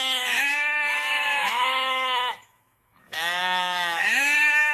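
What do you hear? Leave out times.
Sheep bleating.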